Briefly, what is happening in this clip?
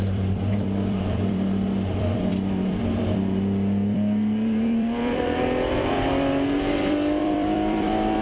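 BMW E36 M3 sedan's straight-six engine heard from inside the cabin on track, running hard.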